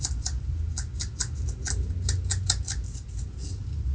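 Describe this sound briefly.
A plastic comb's tip scratching and scraping against the scalp between locs in quick, short strokes, lifting dry flaking dandruff.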